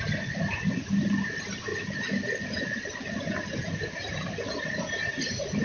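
Facial tissue packing machine running with a steady hum and whine, while soft tissue sheets and plastic wrap rustle as tissues are pulled out of a packed bag by hand.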